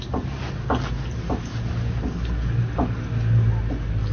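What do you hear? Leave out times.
Dachshund chewing raw chicken.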